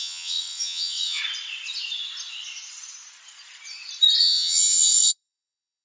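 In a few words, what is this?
bird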